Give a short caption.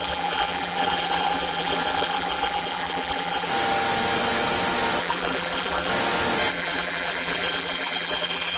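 Table saw running a stacked dado set, cutting a groove along a board in passes, with a steady high whine over the cutting noise.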